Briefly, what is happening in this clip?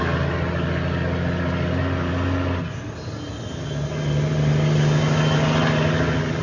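International ProStar truck's ISX Cummins inline-six diesel engine running steadily under load.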